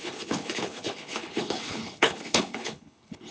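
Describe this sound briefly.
Apshave Cashmere shaving brush swirling thick soap lather over a stubbled face: wet, crackly brushing in uneven strokes.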